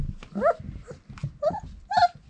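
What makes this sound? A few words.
puppy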